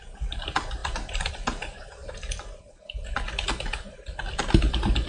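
Typing on a computer keyboard: two runs of rapid key clicks with a short pause just past two and a half seconds in, the last few keystrokes the loudest.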